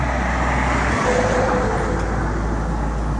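Road vehicle passing by: tyre and road noise swells to a peak about halfway through, then fades, over a steady low hum.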